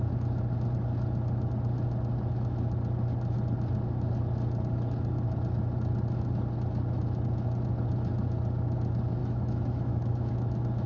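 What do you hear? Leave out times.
Detroit Diesel Series 60 diesel engine of a 2002 MCI D4500 coach bus running steadily at an even speed, heard from aboard the bus, with no revving or jake brake in this stretch.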